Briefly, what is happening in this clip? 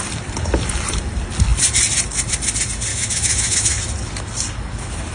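A seasoning shaker being shaken over raw chicken wings in a stainless steel bowl.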